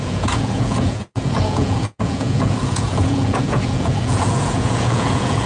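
Epson WorkForce wide-format inkjet printer running with a low mechanical hum and a few clicks as it feeds paper and moves the print head to print a nozzle check pattern.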